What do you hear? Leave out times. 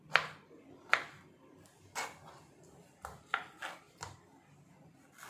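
Knife chopping mango into pieces.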